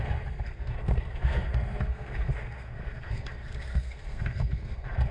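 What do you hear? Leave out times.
Motorcycle engine running under load on a steep dirt trail climb, a steady low rumble with scattered knocks and clatter, wind rumbling on the microphone.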